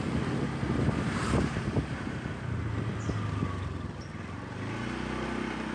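Motorcycle engine running, with wind buffeting and knocking on the microphone in the first half. The engine settles into a steadier hum about four and a half seconds in.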